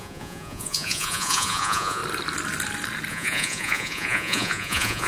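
Hot, milky masala tea poured in a thin stream into a drinking glass, starting about a second in; the splashing rises steadily in pitch as the glass fills and the tea froths.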